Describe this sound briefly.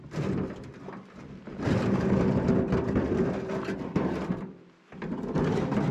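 Rocks sliding and clattering out of a tipped wheelbarrow onto a rock pile, in several loud bouts of rumbling and knocking with short pauses between them as the load shifts out.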